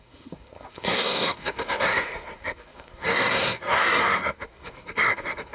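A man sobbing with ragged, gasping breaths. The loudest come about half a second in and again around three to three and a half seconds in, with smaller shaky breaths between.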